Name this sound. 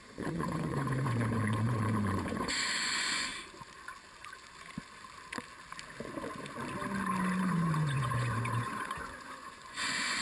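scuba breathing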